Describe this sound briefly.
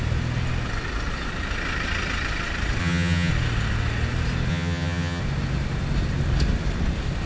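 Small taxi car's engine running, heard from inside the cabin.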